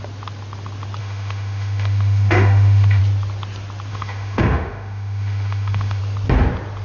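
Built-in cabinet doors being shut: three thunks, a softer one about two and a half seconds in and two sharper, louder ones about four and a half and six and a half seconds in, over a steady low hum.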